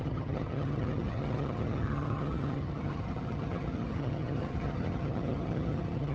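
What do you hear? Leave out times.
Single-cylinder sport motorcycle engine running while ridden, its note climbing and dropping back again and again as the rider works the throttle and gears, under a steady rush of noise.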